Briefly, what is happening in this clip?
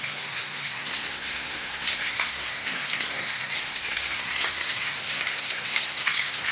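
Steady rain falling on wet concrete, an even hiss dotted with sharp ticks of individual drops.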